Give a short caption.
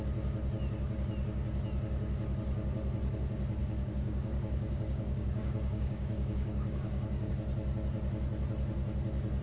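River cruise ship's engine running steadily: a low, even, pulsing drone.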